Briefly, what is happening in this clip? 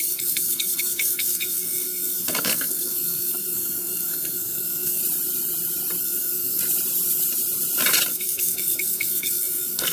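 Kitchen cooking sounds: a steady hiss with a low hum under it, and scattered sharp clinks of a utensil against cookware.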